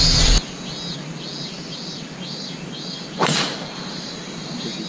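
Driver striking a golf ball off the tee: one sharp crack about three and a half seconds in, over insects chirring in steady pulses.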